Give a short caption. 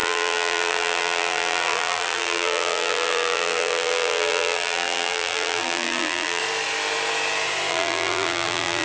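Electric jigsaw cutting a curved piece of thin wood.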